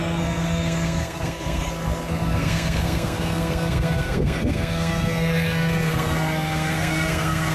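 Brushed 550 electric motor of a scratch-built wooden RC torpedo boat running at speed: a steady whine with many overtones. The whine breaks briefly about halfway through as the boat turns.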